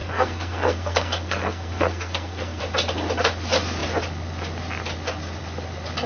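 Newborn puppy making short, irregular squeaks while its mother dog licks and nuzzles it, with wet licking sounds mixed in. A steady low hum runs underneath.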